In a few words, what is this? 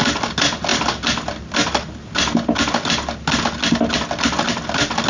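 clicks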